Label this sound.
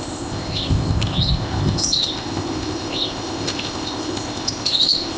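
bird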